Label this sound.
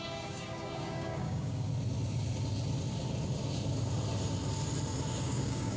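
freight train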